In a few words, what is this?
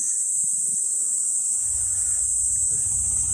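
golf club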